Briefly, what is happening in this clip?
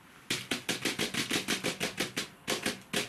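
Expanded-clay pebbles clattering in a plastic orchid pot as the substrate is worked and settled. A few scattered clicks.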